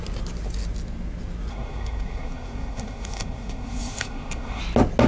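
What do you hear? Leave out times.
Hands handling a stack of trading cards: soft sliding and rustling of the cards.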